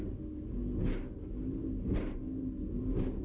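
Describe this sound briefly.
Evinrude E-Tec 150 two-stroke V6 outboard running steadily at racing speed with a low rumble.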